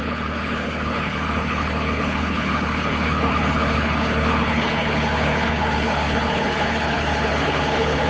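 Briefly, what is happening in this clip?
John Deere 1210E forwarder's diesel engine running steadily and growing gradually louder as the machine drives closer.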